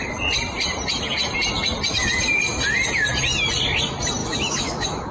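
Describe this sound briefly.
Several songbirds singing together in an evening chorus, a mix of short chirps and warbled phrases.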